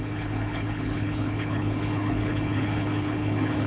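A steady low hum with a constant pitch, holding at an even level.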